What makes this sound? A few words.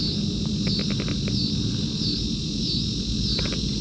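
insects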